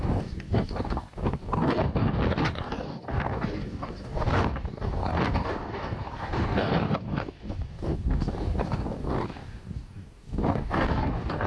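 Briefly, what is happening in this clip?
Wind buffeting an action camera's microphone during a downhill ski run, with skis scraping and hissing through the snow on the turns.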